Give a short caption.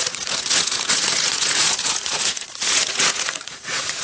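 Clear plastic bag crinkling as a fabric bonnet is pulled out of it.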